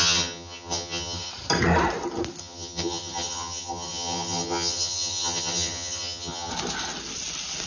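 Egg omelette frying in a pan on a gas burner, a steady soft sizzle as a spatula works it. Near the start, a brief loud rattle of metal utensils in a kitchen drawer.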